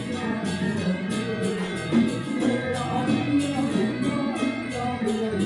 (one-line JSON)
{"title": "Qingshui District, Taichung - Funeral", "date": "2013-05-12 14:37:00", "description": "Traditional funeral ceremony in Taiwan, Zoom H4n + Soundman OKM II", "latitude": "24.27", "longitude": "120.57", "altitude": "12", "timezone": "Asia/Taipei"}